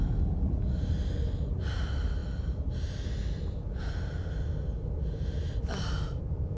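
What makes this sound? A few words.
breathing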